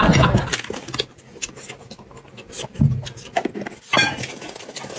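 A few scattered light knocks and clicks of tableware being handled at a table, the loudest about four seconds in.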